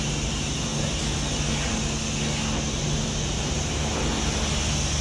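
Self-service car wash high-pressure washer running: a steady low pump hum under the constant hiss of the water jet spraying.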